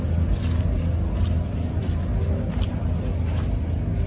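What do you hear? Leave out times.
Footsteps on a dirt trail covered in dry pine needles, leaves and twigs, heard as scattered light crunches and clicks, over a steady low rumble.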